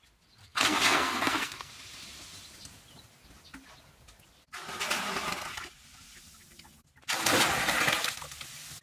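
Water poured from above splashing into a pool in three short bursts, each about a second long, starting suddenly, with quiet stretches between.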